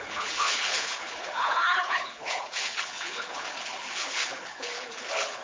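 Wrapping paper being torn and rustled off a large present in quick ripping strokes, with a child's high voice calling out about one and a half seconds in.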